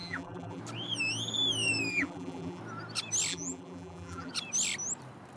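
European starling whistling: two long whistles that slide up and down in pitch, then two short, sharp notes, each ending in a brief high whistle. A low, steady hum runs underneath.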